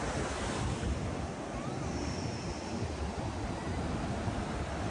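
Ocean surf washing in over shallow sand, a steady rushing wash, with wind buffeting the microphone.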